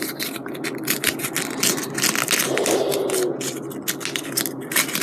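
Plastic toy packaging being crinkled and torn open by hand, an irregular crackling of many small sharp crinkles.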